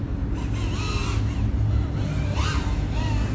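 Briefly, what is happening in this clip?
GEPRC CineLog 35 cinewhoop's brushless motors and ducted props whining, the pitch repeatedly swooping up and down as the throttle is worked, over a steady low rumble.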